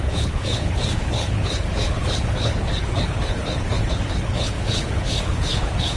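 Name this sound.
knife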